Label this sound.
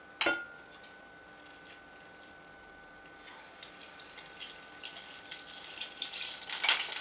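deep frying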